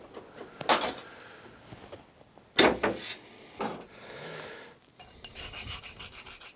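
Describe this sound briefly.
Flat file rasping in quick, even strokes across the edge of a mild steel plate clamped in a bench vise, taking it down in width.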